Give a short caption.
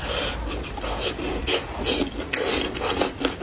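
Close-miked mukbang eating sounds: chewing and crunching of sauce-coated skewered vegetables and fish cakes, with wet mouth sounds and many sharp clicks of bamboo skewers knocking together and against the foil tray.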